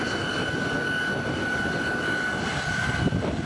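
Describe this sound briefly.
Jet airliner taxiing on its rear-mounted engines.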